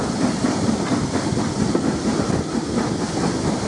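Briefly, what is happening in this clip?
Southern Railway S15 class 4-6-0 steam locomotive running at speed, heard close up from the engine itself: a steady rumble of wheels on the rails.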